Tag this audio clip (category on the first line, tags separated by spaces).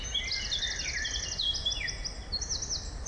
Soundscapes > Nature
alice-holt-forest nature phenological-recording raspberry-pi